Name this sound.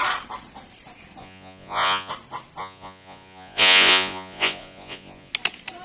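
air rifle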